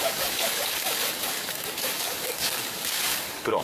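Fine-toothed hand saw cutting through a thin lychee branch with quiet, scratchy rasping strokes. A brief louder scrape about three seconds in marks the cut going through.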